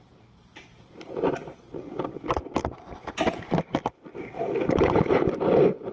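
Handling noise close to the microphone: rustling and scraping broken by a run of sharp clicks and knocks, growing busier toward the end, with no engine running.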